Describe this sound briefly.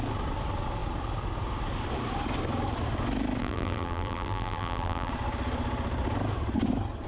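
KTM dirt bike engine running as the bike rides along a trail, holding a fairly steady note.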